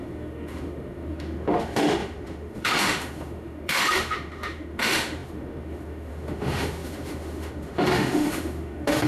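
Irregular knocks and clatters of hard plastic machine parts and tools being handled and set down on a wooden workbench while an embroidery machine is taken apart, about seven over the last eight seconds. A steady low hum runs underneath.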